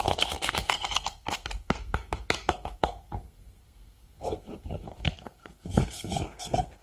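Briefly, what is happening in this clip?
Pressed makeup powders (blush, bronzer and highlighter) being crushed and scraped in their pans with a pointed metal tool. It makes a dense run of small crunches and scratches.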